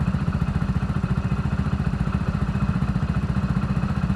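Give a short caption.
Two-cylinder inboard engine of a passenger motorboat running at a steady speed under way: a low, even drone with a fast regular pulse that does not change.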